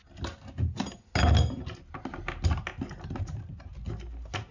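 Wooden carpet gripper strips being prised up off the floor: a run of sharp clicks, cracks and scrapes, the loudest about one and a half seconds in.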